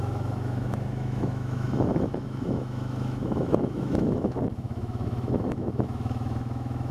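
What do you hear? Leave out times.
An off-road vehicle's engine running steadily as it drives along a bumpy dirt forest track.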